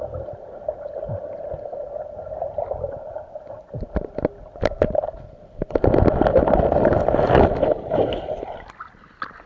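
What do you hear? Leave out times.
Water sounds picked up by a camera underwater.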